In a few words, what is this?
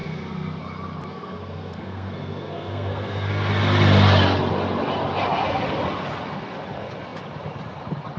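motor vehicle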